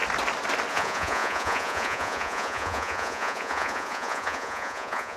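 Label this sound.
applause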